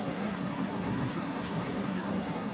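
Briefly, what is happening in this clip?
Heidelberg QM-DI offset press running under power with no job on it, a steady mechanical hum and whir.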